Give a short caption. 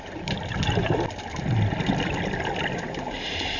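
A scuba regulator breathing, recorded underwater.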